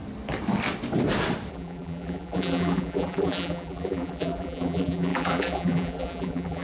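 Bengal kittens scampering and tussling on a hard floor among shoes and a toy: irregular light knocks, patters and rustles, with a few sharper knocks some seconds apart.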